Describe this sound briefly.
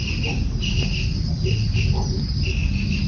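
Forest insects trilling: one steady high-pitched trill throughout.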